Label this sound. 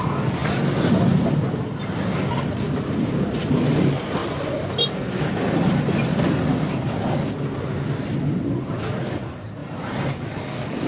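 road traffic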